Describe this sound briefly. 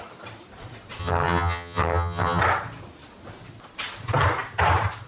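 Glass spice jars being pulled from a kitchen cabinet and set down on a stone countertop: a run of separate knocks and clinks with short gaps between them.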